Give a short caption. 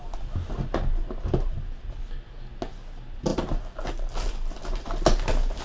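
Shrink-wrapped trading-card hobby box being handled: the plastic wrap crinkles and the box gives light taps as it is picked up and turned over.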